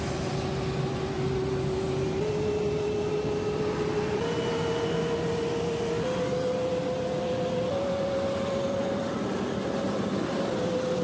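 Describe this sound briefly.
Case IH 2688 axial-flow rotary combine harvester running.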